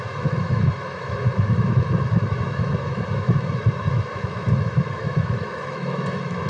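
Steady low rumbling background noise with a buzzing electrical hum running under it.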